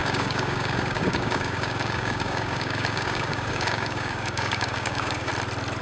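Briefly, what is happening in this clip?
Small motorcycle engine puttering at idle.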